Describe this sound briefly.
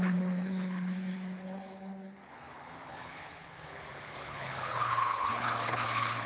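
Honda Civic race car's engine at high revs.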